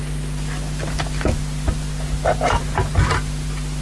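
A handful of light clicks and knocks from the metal cover of a mobile CB radio being lifted off its chassis, mostly in the second half.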